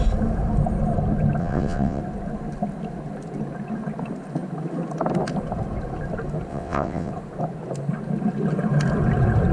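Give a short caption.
A scuba diver's breathing heard underwater.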